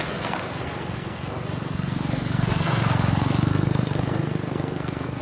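A small engine running with a fast, even pulse, growing louder to a peak a little past the middle and then easing off, over a rush of moving water.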